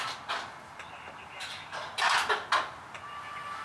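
Eiffel Tower lift cabin in motion: a steady running hum with a faint thin whine, broken by short knocks and rattles, the loudest cluster a little over two seconds in.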